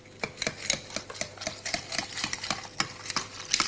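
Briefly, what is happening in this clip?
Bar spoon stirring crushed ice in a low tumbler.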